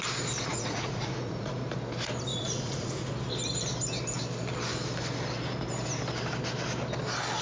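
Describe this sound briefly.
Heavy pages of an oversized art book being slowly turned and smoothed by hand: occasional soft paper rustles and light knocks, heard a few times over a steady low hum.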